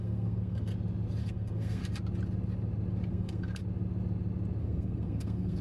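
Pickup truck engine idling steadily, heard from inside the cab as a constant low hum. Over it come a few light clicks and scrapes from a metal spoon in a plastic yogurt cup.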